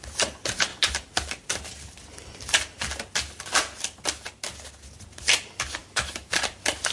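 A deck of tarot cards being shuffled by hand, cards pulled from one hand into the other, making quick irregular clicks and flutters with a few short pauses.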